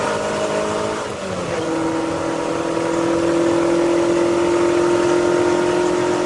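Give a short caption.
Ferrari 308 GT4's V8 engine at racing revs, heard from inside the car, pulling hard through the gears: the pitch climbs and drops sharply at each of several gear changes.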